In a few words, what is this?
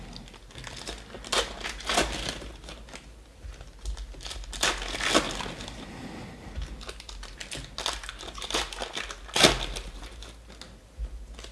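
trading cards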